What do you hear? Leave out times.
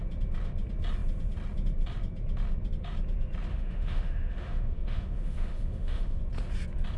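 Steady low drone of a ship's engines and machinery, with frequent short clicks over it.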